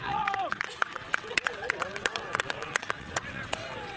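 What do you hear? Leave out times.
Ultimate frisbee players calling and shouting across a grass field, their voices fairly faint.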